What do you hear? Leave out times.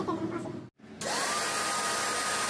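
Black+Decker 10-litre wet and dry vacuum cleaner's motor running with a steady whine.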